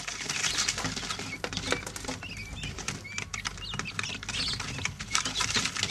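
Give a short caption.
Quail chicks pecking and scratching in loose bedding, a rapid patter of small clicks, with short high peeps now and then.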